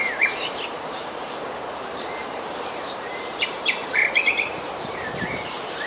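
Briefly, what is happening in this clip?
Common nightingale singing.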